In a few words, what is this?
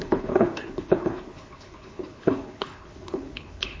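spoon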